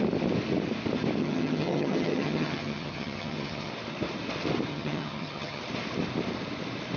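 Wind buffeting the microphone at the seashore, with the wash of the sea behind it; the gusts ease about two and a half seconds in and pick up again near the end.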